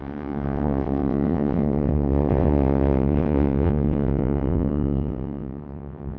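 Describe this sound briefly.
Twisted Colossus roller coaster train, an RMC hybrid with steel track on a wooden structure, rumbling along the track.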